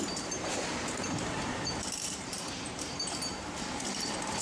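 Outdoor building-site ambience: a steady background noise with scattered short, high metallic clinks.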